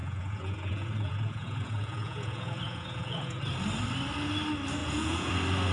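Light dump truck's engine working hard under load on a slick clay track; the revs climb about three and a half seconds in, hold, and drop back near the end as the rear wheels spin in the mud.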